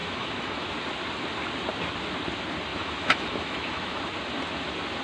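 A steady hiss of background noise, with one sharp click about three seconds in.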